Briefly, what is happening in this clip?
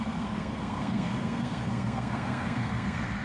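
Duewag GT8Z high-floor tram passing on a grass track.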